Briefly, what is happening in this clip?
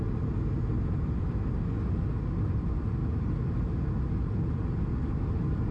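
Steady cabin noise inside an Airbus A220 on descent: the rush of air and the hum of its Pratt & Whitney PW1500G geared turbofans, heard at a window seat by the wing.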